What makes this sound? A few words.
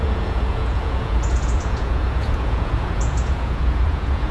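bird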